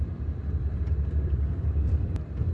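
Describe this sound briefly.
Road noise heard inside a moving car's cabin: a steady low rumble from the tyres and engine as it drives slowly along a paved road.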